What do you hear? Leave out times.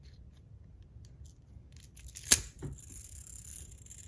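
Sharp metal clicks and clacks of a PillBug fidget toy being handled, with its loose balls clicking into their pockets and the shell segments clicking shut.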